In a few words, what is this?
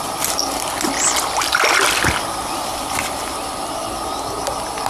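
fish splashing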